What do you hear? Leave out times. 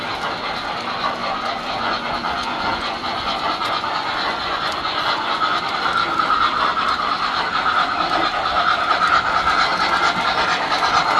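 Tinplate model trains running on three-rail track.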